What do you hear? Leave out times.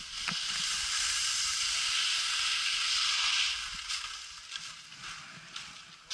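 Skis scraping over snow.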